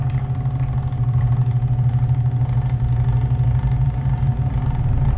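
Motorized pasta machine running steadily, its electric motor humming as it rolls a sheet of pasta dough through the rollers.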